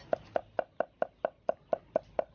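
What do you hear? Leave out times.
Steel cleaver chopping garlic on a wooden chopping block: scattered chops.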